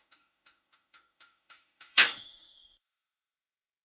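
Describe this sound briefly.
A run of faint irregular ticks as an old PVC fly line is pulled tight on a spring fish scale.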